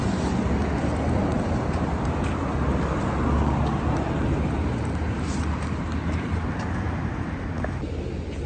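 Outdoor street ambience: a steady rumble of road traffic with a low hum.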